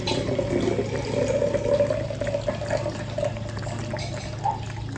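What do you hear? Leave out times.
Norwegian Forest Cat lapping water from a shallow saucer: a long run of small, quick wet clicks from its tongue. Under it there is a steady low hum, and a tap runs in the background with a tone that rises slowly.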